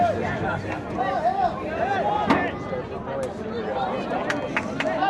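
Soccer players and sideline spectators shouting and calling out during play: short rising-and-falling calls one after another, with a few sharp knocks and one louder shout near the end.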